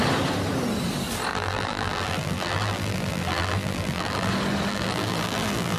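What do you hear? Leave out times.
Heavy truck engine running and revving.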